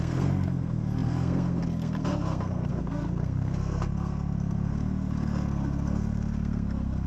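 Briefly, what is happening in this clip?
Off-road rock-crawler engine running, its pitch rising and falling as the revs change, with scattered knocks and clatter from the vehicle.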